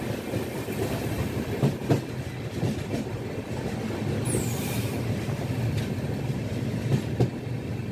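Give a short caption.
Rajdhani Express passenger train running on the track, its wheels clicking over rail joints.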